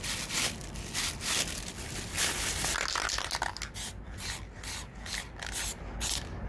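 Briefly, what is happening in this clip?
A thin plastic bag crinkling as it is crumpled and pressed onto freshly sprayed paint to print a texture.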